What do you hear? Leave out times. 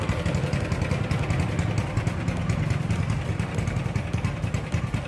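Honda C70's small single-cylinder four-stroke engine running at idle.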